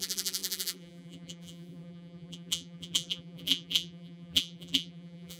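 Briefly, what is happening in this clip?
Small, irregular clicks and taps of hand tools and phone parts being handled during a phone teardown.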